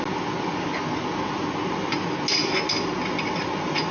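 Light metallic taps and clinks of metal pipe-bend pieces being handled and fitted against a fabricated turbo manifold, the sharpest clink about two and a half seconds in with a short ring, over a steady background hum.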